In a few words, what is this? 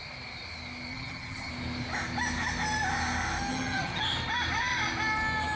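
rooster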